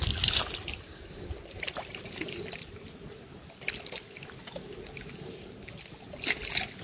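Small lake waves lapping faintly against the shore over a low, steady rumble, with scattered light ticks.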